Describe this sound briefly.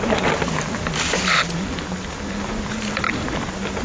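Bicycle rattling and clicking as it rides over a rough, rutted dirt track.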